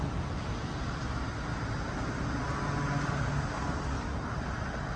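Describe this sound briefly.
Steady engine rumble and road traffic noise from motor vehicles running close by.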